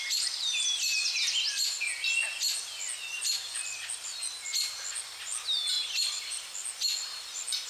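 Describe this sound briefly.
Several songbirds chirping and singing at once, many short falling chirps and trills overlapping throughout, over a steady high-pitched tone.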